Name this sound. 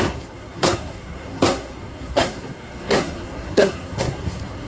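knocking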